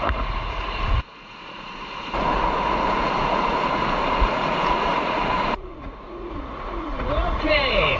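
Shallow river rapids rushing past close to the camera at water level. The rush builds over the first couple of seconds, holds steady and then cuts off suddenly about six seconds in.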